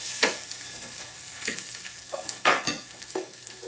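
A toasted sandwich sizzling on a hot panini press's grill plate while a spatula scrapes it off, with several sharp scrapes and knocks, the loudest about two and a half seconds in.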